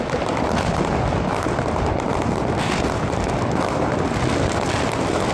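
Fireworks and firecrackers going off nonstop: a dense crackle of many small bangs overlapping, with no pause.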